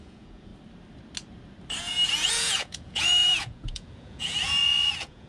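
Power drill run in three short bursts, each whine winding up in pitch, holding, then winding down as the trigger is released.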